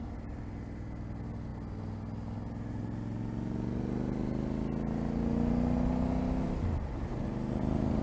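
Yamaha Ténéré 700's parallel-twin engine accelerating: its note climbs steadily from about two and a half seconds in, breaks briefly at a gear change about six and a half seconds in, then climbs again, getting louder throughout.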